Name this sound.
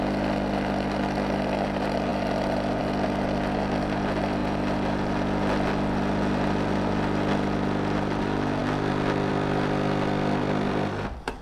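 espresso machine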